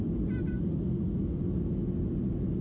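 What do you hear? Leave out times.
Jet airliner's engines at takeoff thrust heard from inside the cabin during the takeoff roll: a loud, steady deep rumble.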